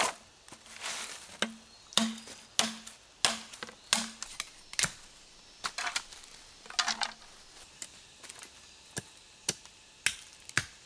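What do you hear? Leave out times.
Machete chopping and splitting bamboo: a long run of separate sharp knocks and cracks at irregular intervals, with stretches of quicker, lighter clattering.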